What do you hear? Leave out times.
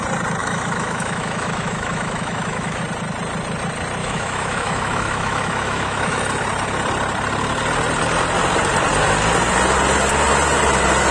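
A 35-year-old Benassi motor hoe's Minarelli engine running steadily as the tiller hoes soil among bean plants.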